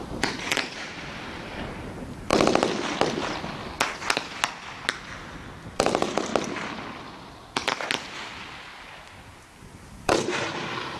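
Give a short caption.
Red Rhino Fireworks 'Firehorse' firework cake firing a run of shots.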